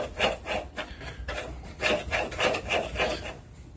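Bondo body filler being mixed on a wooden board with a plastic spreader: a regular scraping and smearing, about three strokes a second, easing off near the end.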